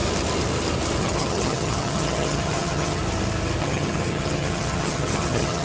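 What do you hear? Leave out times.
Farm tractor's diesel engine running steadily as the tractor drives across a field, a constant low drone with noise from the ride.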